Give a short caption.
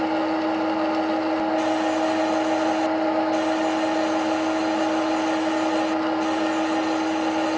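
Simulated CNC lathe spindle running at a steady speed, a loud hum with a strong steady tone.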